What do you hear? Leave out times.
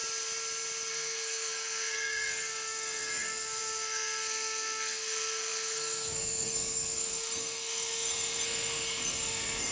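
Spindle of a homemade CNC router running with a steady high whine while its small bit carves lettering into a softwood board.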